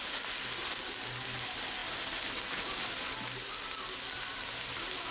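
Diced plantain, green apple and raisins frying in a pan, with a steady sizzle and a light click near the end.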